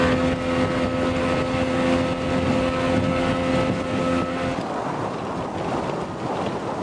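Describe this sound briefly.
Yamaha 90 hp two-stroke tiller outboard running the boat at speed, its note climbing slowly as it pulls up through the revs, with wind and rushing water behind it. Later the pitch drops as the boat slows.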